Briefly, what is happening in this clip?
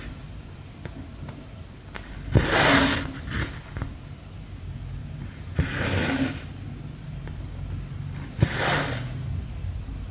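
Cotton embroidery thread drawn through stamped cross-stitch fabric, stitch after stitch.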